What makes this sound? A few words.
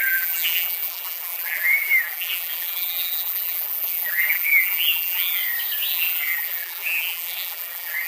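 bird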